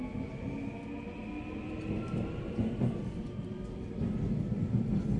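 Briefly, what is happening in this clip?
Seoul Metro Line 3 subway train heard from inside the car while running between stations.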